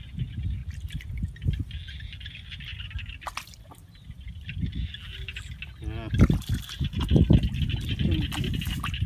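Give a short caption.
Hands digging and squelching through wet paddy mud and shallow trickling water while groping for fish, with scattered small clicks and splashes. A heavy low rumble surges throughout, under a steady high hiss.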